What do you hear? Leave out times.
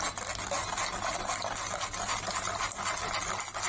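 A metal spoon stirring and scraping wet blended tomato pulp against a stainless steel mesh strainer.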